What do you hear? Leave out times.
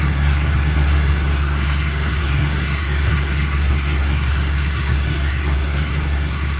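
Diesel tractor engine running steadily, with no change in pitch or level.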